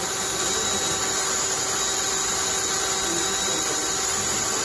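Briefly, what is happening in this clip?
Cordless drill running steadily at constant speed, spinning a homemade centrifuge rotor of wooden discs on a threaded rod: an even motor whine. A single brief knock comes late on.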